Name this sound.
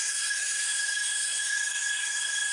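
power tool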